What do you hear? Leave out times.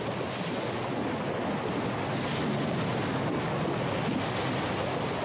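Underwater hydrophone recording of melting Arctic glacier ice: a dense, steady crackling hiss with many small clicks.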